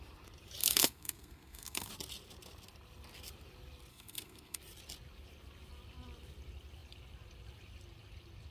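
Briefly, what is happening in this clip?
Dry corn leaves and bean vines rustling and crackling as someone moves through them: scattered sharp crackles.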